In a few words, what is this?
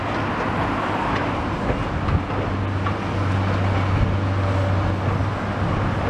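road traffic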